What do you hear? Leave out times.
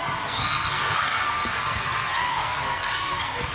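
Indoor volleyball play on a hardwood gym floor: voices calling out and chattering, sneakers squeaking in short glides, and a few sharp slaps of the ball.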